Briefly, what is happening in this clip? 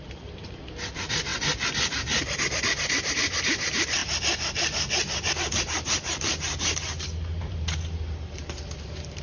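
Hand saw cutting through a dead branch in runs of quick back-and-forth rasping strokes.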